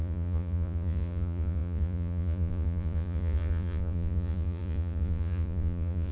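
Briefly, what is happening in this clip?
Steady low rumble of a truck's idling engine, heard inside the sleeper cab, with a few faint taps and rustles of a knife cutting ribs on paper.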